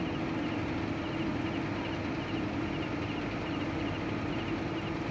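A heavy machine's diesel engine running steadily with a constant hum, under an even hiss of rain.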